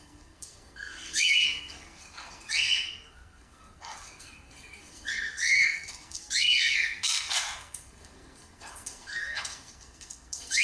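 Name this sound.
lorikeet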